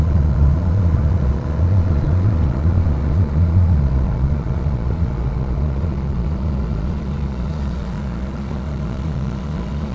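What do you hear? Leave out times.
Ferrari 458 Spider's naturally aspirated V8 and road noise heard from inside the cabin while driving.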